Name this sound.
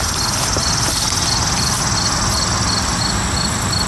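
insect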